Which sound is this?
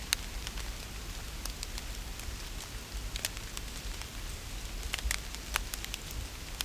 Sound effects > Natural elements and explosions
rain light hitting leaves 2
Rain lightly hitting leaves sounding also like a fire
fire, leaves, rain